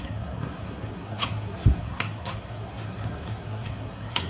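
Eating chicken wings by hand: scattered sharp clicks and smacks of mouth and fingers on the meat and bones, with one dull thump about two seconds in.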